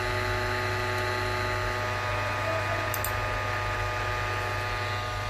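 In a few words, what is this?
laptop keyboard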